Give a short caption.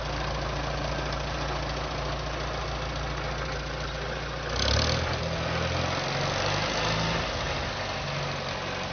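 Small International Cub tractor's four-cylinder gasoline engine running steadily as the tractor drives along.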